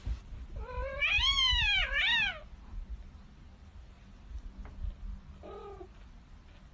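Kitten meowing: one loud, drawn-out call that rises and falls about half a second in, then two faint short meows near the end. A low rustling and rumbling of handling runs underneath.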